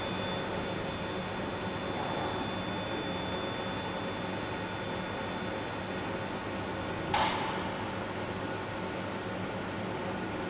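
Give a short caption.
Steady machinery hum of an automated wood-impregnation plant as the rail-guided transfer wagon moves and timber packages are pushed into the autoclave.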